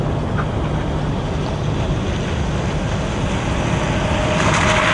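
A box truck approaching on a wet, slushy road, its engine and tyres growing louder near the end, over a steady wind rumble on the microphone.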